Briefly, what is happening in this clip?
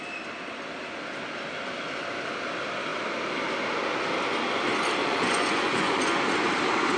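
Passenger train behind a ChS4 electric locomotive departing and rolling past.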